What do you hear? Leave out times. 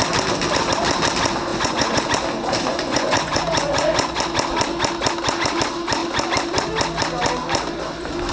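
Airsoft electric guns (AEGs) firing long strings of rapid shots.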